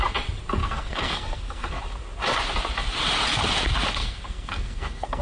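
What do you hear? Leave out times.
Scattered rustling and light knocks of a long-poled egrek palm sickle being worked up among oil palm fronds.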